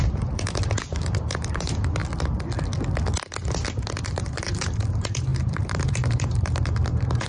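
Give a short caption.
Wood fire of split logs crackling and popping, a dense irregular run of sharp snaps over a low steady rumble.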